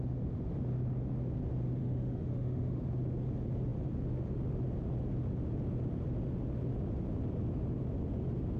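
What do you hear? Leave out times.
Piper Chieftain's twin turbocharged six-cylinder Lycoming engines and propellers at takeoff power, a loud steady low drone through the takeoff roll and liftoff.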